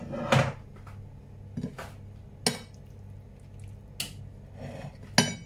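Kitchen utensils and pans clinking and knocking: about six separate sharp clinks spread out, as a spoon and pans are handled on the counter.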